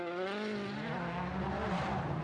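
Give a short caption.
Rally car engines revving hard, the revs rising and falling again and again through gear changes, with gravel and tyre noise as the cars slide through gravel stages over several successive clips.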